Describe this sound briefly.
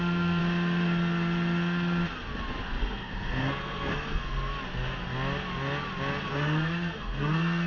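1971 Ski-Doo TNT 640 snowmobile's two-stroke engine running under way.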